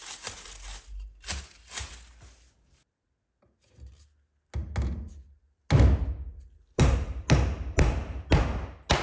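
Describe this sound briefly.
Restored hammer driving a nail into a wooden block.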